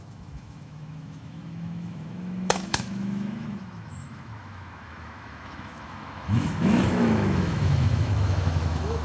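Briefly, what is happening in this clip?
Cars passing on a nearby road.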